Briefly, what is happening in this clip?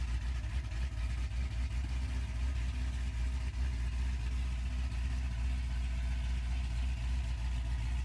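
Car engine idling with a steady low drone.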